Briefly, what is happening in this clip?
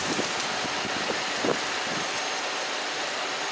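Steady noise of car engines idling in a queue at a railway level crossing as the barrier booms rise.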